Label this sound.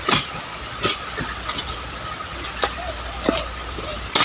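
chopping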